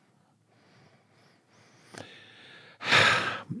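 About two seconds of silence, then a faint click and low noise, and near the end a short, audible breath by a man just before he speaks.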